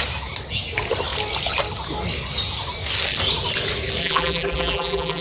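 Water trickling and dripping through the mesh of a bamboo-framed hand net as it is lifted from shallow, weed-choked water, with small scattered splashes.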